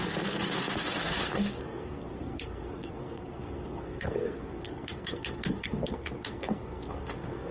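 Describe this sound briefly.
A glass dab rig being pulled on as rosin vaporises on its hot quartz banger: a steady bubbling, sizzling hiss.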